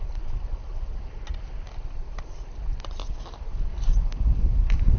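Wind buffeting the microphone as a low rumble that grows stronger over the last second and a half, with scattered light clicks and taps.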